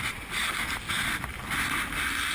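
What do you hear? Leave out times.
Water splashing and rushing along the hull of a wooden GP14 sailing dinghy moving through choppy water, in irregular bursts.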